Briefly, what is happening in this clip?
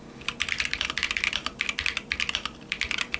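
Typing on a freshly built Keychron Q1 Pro, an aluminium-cased hot-swap mechanical keyboard: rapid clacking keystrokes in quick runs with short pauses.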